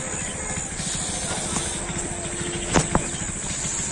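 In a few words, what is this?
balloon inflation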